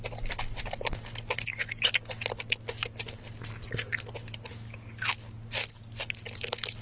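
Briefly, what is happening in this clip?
Close-miked chewing of raw tuna, with dense short mouth clicks and smacks over a steady low hum.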